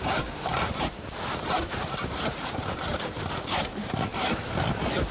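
Hand saw cutting through a snow-covered wooden log, with back-and-forth strokes at about one and a half a second.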